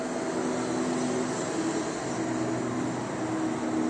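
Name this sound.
vehicle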